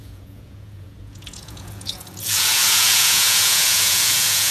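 Hot spiced oil tempering (tadka) poured into a pot of kadhi, hitting the liquid with a sudden loud, steady sizzle from about halfway through.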